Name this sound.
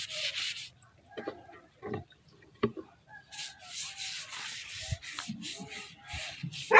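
rubbing on wood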